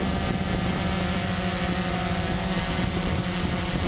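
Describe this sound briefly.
DJI Phantom 2 quadcopter's T-Motor MN2214 motors and propellers buzzing steadily, heard from the camera on the drone.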